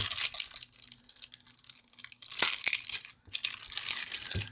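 Clear plastic packaging bag crinkling in several bursts as it is handled and rummaged through.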